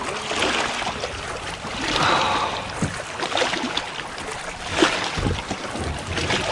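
Lake water lapping and trickling against a plastic kayak hull, with small knocks, scrapes and rustles as a largemouth bass is unhooked in a landing net.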